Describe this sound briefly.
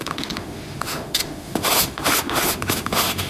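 Metal plaster spatula scraping thick wet dental plaster from a flexible mixing bowl into a small cup, with a series of short scrapes and clicks.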